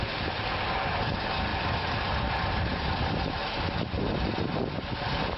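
Heavy six-wheel truck's engine running steadily as it hauls a rope out of a hole cut in the ice, with rough, uneven noise over it in the second half.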